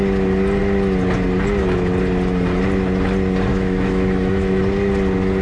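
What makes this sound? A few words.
vehicle engine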